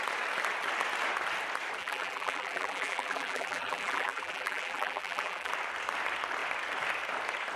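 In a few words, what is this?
audience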